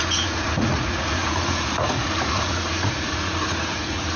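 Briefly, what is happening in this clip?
Chicken pieces, tomatoes and peppers sizzling in oil in a nonstick pot while a plastic spoon stirs them, with scattered scrapes and knocks of the spoon against the pot.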